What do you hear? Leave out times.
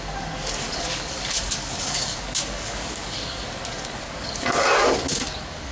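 Paper pattern and fabric rustling and sliding on a cutting table as they are smoothed and measured.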